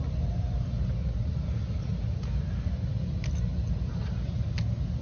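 Steady low rumble of wind buffeting the microphone of a camera riding on a slowly rolling bicycle, with a few faint clicks.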